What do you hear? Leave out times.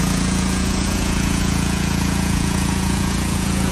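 Gas-engine pressure washer running steadily, its small engine droning under the hiss of the high-pressure water jet sprayed against brick.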